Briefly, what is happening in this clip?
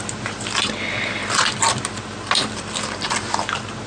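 Slime with small coloured bits mixed in, being squeezed and kneaded by hand: irregular sharp clicks and crackling pops.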